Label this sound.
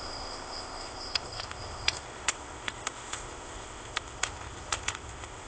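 forest ambience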